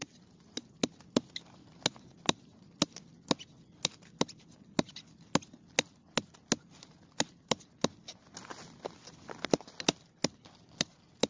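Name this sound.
knife chopping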